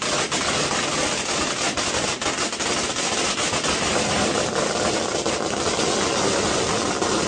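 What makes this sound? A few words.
firecracker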